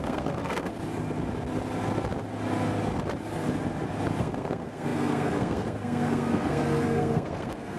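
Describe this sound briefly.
Raider 26 powerboat's 460 cubic-inch Ford big-block V8 running hard through its Volvo Penta DPX sterndrive at speed, its engine note holding fairly steady with a couple of brief dips. Wind buffets the microphone over the rush of water.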